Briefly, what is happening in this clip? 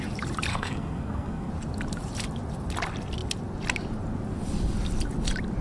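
Hands digging through wet sand and shallow water, with short scattered clicks of clam shells knocking together as they are scooped up. Wind buffets the microphone in a steady low rumble.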